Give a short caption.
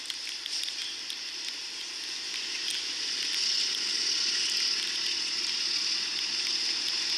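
Rear DPU diesel-electric locomotive of a BNSF grain train passing close by, with hopper car wheels rolling on the rails.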